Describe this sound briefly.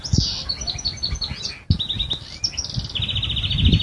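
Small songbirds chirping and trilling.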